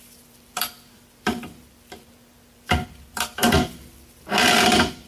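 Steel parts of a belt grinder kit being handled and fitted: a series of sharp metal clicks and knocks, then a longer, louder scrape near the end.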